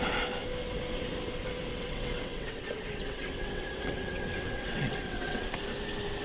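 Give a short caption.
Go-kart running on track.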